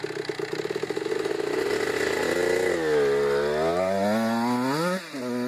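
Kawasaki KX65 single-cylinder two-stroke dirt bike engine idling with a rapid beat, then revving up as the bike pulls away. Its pitch climbs, drops sharply about four and a half seconds in, and climbs again as the rider works the throttle.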